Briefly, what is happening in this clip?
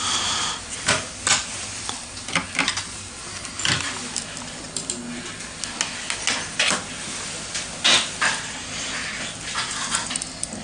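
Irregular light clicks and taps of a tool and small parts against an opened smartphone's internals.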